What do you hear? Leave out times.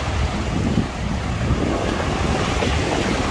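Baltic Sea surf washing onto the beach in a steady rush, with wind buffeting the microphone in a low, gusty rumble.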